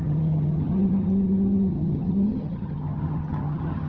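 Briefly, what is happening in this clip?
Toyota JZX100 Mark II's straight-six engine heard from inside the cabin, its revs climbing and dropping again and again as the car is drifted.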